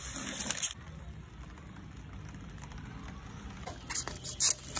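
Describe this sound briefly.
Clear plastic stretch wrap crackling and crinkling as it is slit with a snap-off utility knife and pulled off a steel roof rack, with irregular tearing and rustling throughout.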